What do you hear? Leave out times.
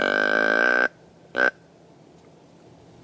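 Whitetail deer grunt call blown close by.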